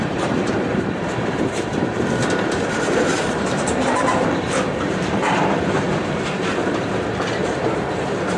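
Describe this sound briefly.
Freight cars rolling past close by.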